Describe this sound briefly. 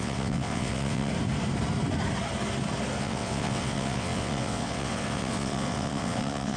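Diesel engine of a JCB 3DX backhoe loader running steadily under load, with a few brief louder surges of revving.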